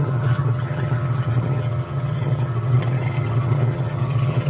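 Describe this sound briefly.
Drill press motor running with a steady low hum while a twist bit bores screw holes in a hardwood strip.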